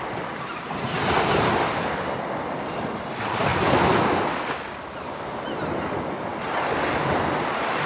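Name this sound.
waves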